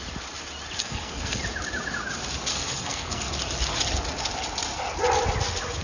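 Low rumble of wind and handling on the microphone in open bush. A short, high, chirping call comes about two seconds in, and a louder pitched animal call about five seconds in.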